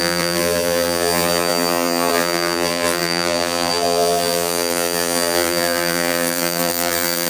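Vacuum cleaner running steadily as its carpet nozzle is pushed back and forth over low-pile carpet. The motor's hum wavers slightly in pitch as the nozzle moves, over a thin steady high whine.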